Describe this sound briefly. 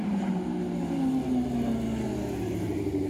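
Classic superbike racing motorcycles' four-stroke engines passing one after another through a slow corner. Their pitch falls as they slow and rises as they accelerate away, with several bikes overlapping.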